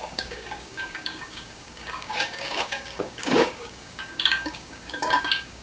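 Someone drinking from an insulated metal water bottle: faint gulps and swallows spread through, with a few light metallic clinks.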